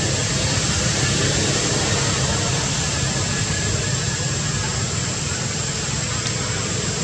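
Steady rumbling background noise with no distinct events, even in level throughout.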